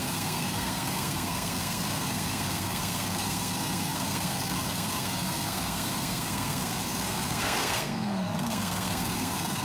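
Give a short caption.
Nitromethane-fuelled Daimler V8 dragster engine idling loud and steady.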